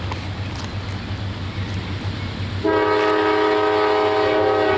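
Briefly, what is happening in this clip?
A distant diesel locomotive's horn on an approaching CSX freight train.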